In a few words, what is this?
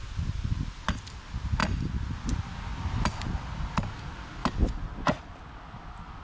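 hatchet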